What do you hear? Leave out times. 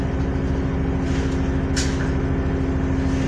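City bus engine idling, heard from inside the passenger cabin as a steady, even hum, with a few short clicks and knocks over it.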